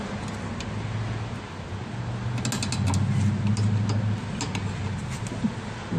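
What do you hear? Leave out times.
Needle-nose pliers clicking and scraping against metal on a car's front suspension knuckle.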